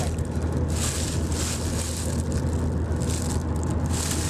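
Road and engine noise inside a moving car's cabin: a steady low rumble, with a few brief bursts of rustling from packaging being handled.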